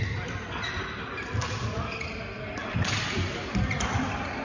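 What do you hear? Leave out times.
Sharp shuttlecock hits off badminton rackets, scattered and irregular, from play on the surrounding courts, over people talking in a large, reverberant sports hall.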